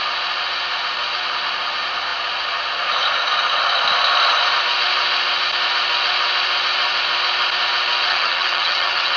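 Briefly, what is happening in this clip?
Factory-fitted ESU 3.5 sound decoder of a Roco H0 TEE RAm diesel railcar model playing its diesel engine sound through the model's small speaker.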